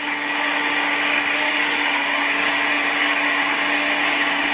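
Countertop blender motor running steadily, blending a green smoothie of leafy greens, banana, pineapple and water: an even whirring hum with one constant pitch that does not change.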